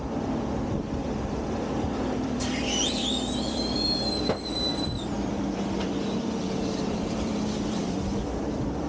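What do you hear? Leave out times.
Front-load garbage truck running, its engine drone stepping up and down in pitch as the hydraulic packer panel cycles to compact trash in the hopper.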